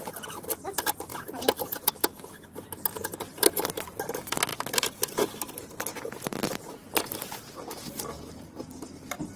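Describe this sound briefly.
Irregular clicks, taps and rattles of hands working a car wiper motor and its mounting screws and linkage into place, with close rubbing and knocking of fingers on the recording phone.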